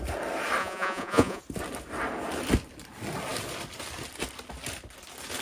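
Plastic bag crinkling and cardboard rustling as a boxed battery is lifted out of its packaging, with a few dull knocks along the way.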